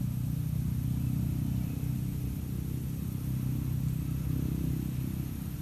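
Steady low background rumble with a faint hiss and no clear bird calls.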